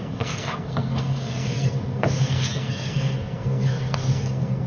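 A flexible plastic squeegee scraper dragged across a wood-and-epoxy board, several scraping strokes spreading a thick wood-oil finish, over a steady low hum.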